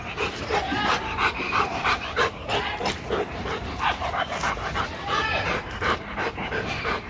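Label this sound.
dog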